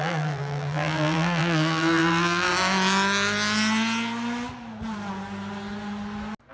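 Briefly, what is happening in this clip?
Hill-climb race car engine at full effort.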